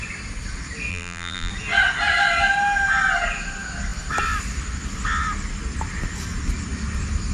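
A rooster crowing: one long crow starting about one and a half seconds in, followed by two short calls, over a steady low rumble.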